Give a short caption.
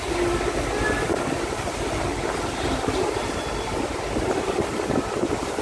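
Steady low rumble of the passenger ship KM Leuser underway, with wind buffeting the microphone and water rushing past the hull.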